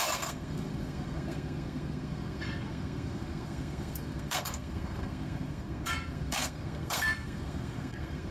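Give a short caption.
Steel hand tools clinking against a Hino 1J engine's cylinder head.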